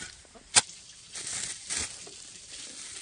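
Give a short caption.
A hoe chopping and scraping into dry soil.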